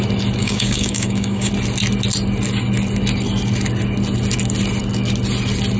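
Dry papery skin of a black garlic bulb crackling and rustling faintly as fingers peel it away, with a few sharper crackles in the first half, over a steady low hum.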